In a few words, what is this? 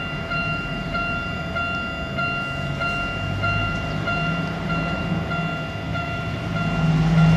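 crossing bell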